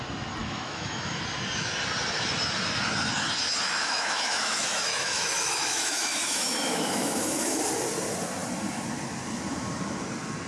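Boeing 737 jet airliner with gear down on landing approach, passing low overhead. The engine noise swells to a peak in the middle, and a high whine falls in pitch as the plane goes past, then the sound eases as it moves away.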